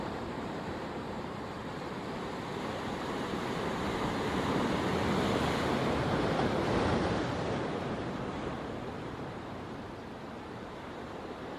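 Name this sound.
ocean waves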